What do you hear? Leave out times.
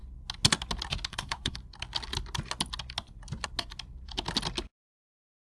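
Typing on a computer keyboard.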